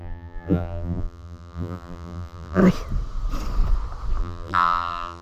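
A rooster crowing briefly near the end, over a steady low rumble and a few short voice sounds.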